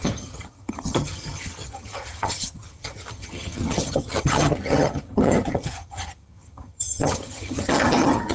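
Irregular clanks, knocks and scrapes of steel parts under a Craftsman riding mower, worked by hand while the deck belt is slipped back off to fit a deck part. The loudest clatter comes about seven and a half seconds in.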